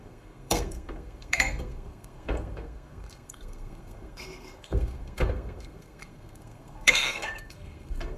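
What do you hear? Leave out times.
Metal spoon and fork clinking and scraping against ceramic bowls at irregular intervals as someone eats soup and rice.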